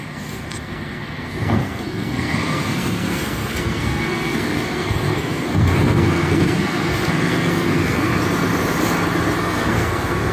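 Bin lorry's engine running as the truck drives slowly along the road, growing gradually louder as it comes closer, with a brief louder low surge about five and a half seconds in.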